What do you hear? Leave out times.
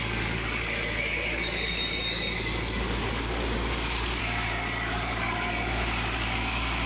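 Mahindra Arjun Novo 605 DI-MS tractor's diesel engine running steadily while it works through wet mud.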